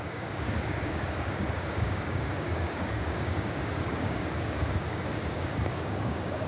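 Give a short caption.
Steady hiss of steam escaping from the narrow-gauge steam locomotive Tom Rolt as it stands.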